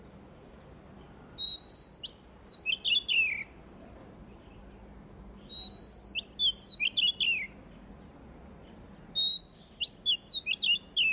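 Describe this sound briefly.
An Oriental magpie-robin singing.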